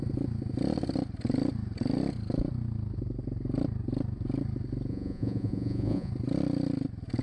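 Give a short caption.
A 125cc four-stroke single-cylinder pitbike engine runs at riding speed, heard close up from the rider's helmet.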